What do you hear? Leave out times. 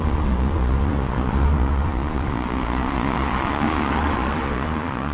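Road traffic.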